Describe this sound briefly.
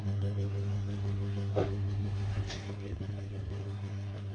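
Small model steam engine running fast and steadily, a constant low hum with mechanical noise.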